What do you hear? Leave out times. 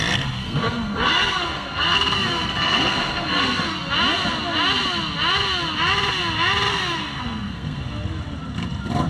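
Motorcycle engines running and revving in a street procession.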